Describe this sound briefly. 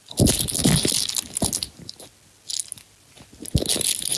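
Rustling and scratching of fabric close to the microphone as a Bengal kitten scrabbles and paws about, in several bursts with soft thumps.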